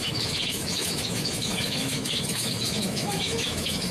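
A mother cat and her kittens chewing boiled fish, a steady run of quick, irregular wet smacking clicks.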